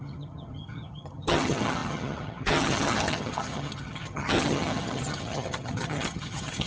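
Gunshots with a long echo after each: one about a second in, another about a second later, a third near the middle, then a quicker string of shots near the end.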